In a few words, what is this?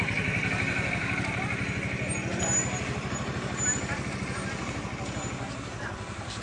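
engine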